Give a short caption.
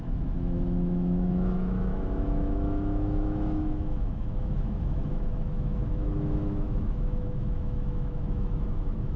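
2015 BMW F80 M3's twin-turbo inline-six with a straight-piped exhaust, heard from inside the cabin while driving. A constant loud rumbling drone, broken by several pulls where the engine note climbs in pitch.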